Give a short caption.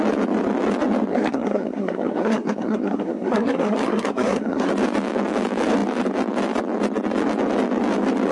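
Gale-force wind buffeting the microphone of a rifle-mounted thermal scope, a steady rushing noise.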